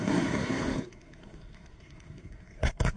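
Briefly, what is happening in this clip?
Scuba diver's regulator breathing, heard from a head-mounted camera underwater.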